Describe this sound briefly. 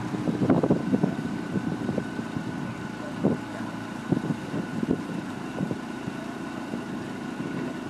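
Small outboard motor of a launch running steadily at low speed alongside a rowing eight.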